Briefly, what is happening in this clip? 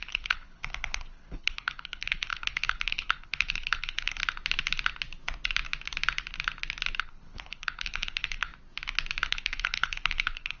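Fast, continuous typing on a TKD Cycle7 custom mechanical keyboard with linear long-pole switches, an aluminum plate and plate and case foam. It gives a soft, foamy bottom-out clack.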